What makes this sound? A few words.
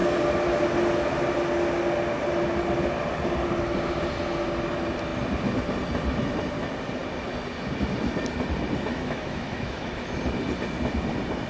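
electric train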